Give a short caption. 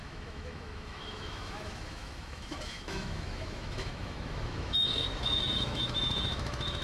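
Steady road traffic with a continuous low rumble, mixed with indistinct voices.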